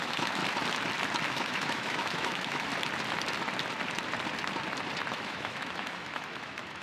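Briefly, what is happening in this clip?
Table tennis rally: the celluloid ball clicking off bats and table.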